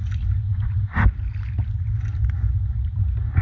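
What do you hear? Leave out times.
Water lapping and splashing against a wooden dugout canoe moving across open sea, under a steady low rumble of wind on the microphone. A few sharper splashes or knocks stand out here and there.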